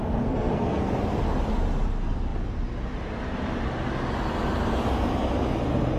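A car driving past on the street, its road noise swelling as it goes by about one and a half seconds in, over a steady low rumble.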